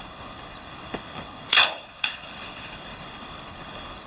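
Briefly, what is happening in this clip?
Shotgun shots in the open: a few sharp reports.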